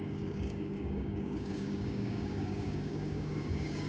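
A steady low hum throughout, with large tailoring scissors cutting through layered cotton blouse fabric along the neckline.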